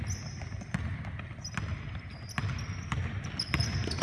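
Basketball being dribbled on a hardwood gym floor, a sharp bounce every second or so, with short high squeaks from sneakers.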